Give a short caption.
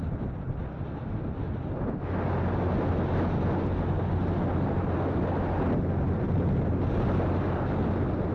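Yamaha FZ150i's single-cylinder four-stroke engine under way, its note rising and falling as the bike pulls away and works through the gears, with wind rushing over the helmet camera's microphone.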